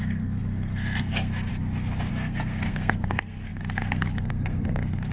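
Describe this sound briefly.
Car engine idling steadily with a low hum.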